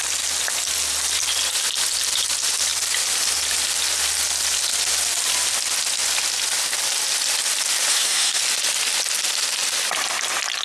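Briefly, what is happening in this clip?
Food deep-frying in hot oil: a steady sizzling hiss dotted with crackling pops, with a few louder clicks.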